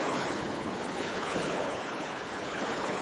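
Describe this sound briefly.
Ocean waves washing in.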